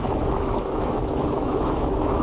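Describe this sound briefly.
Steady wind noise buffeting the microphone over the rolling rumble of a fat-tyre mountain bike on a dirt trail.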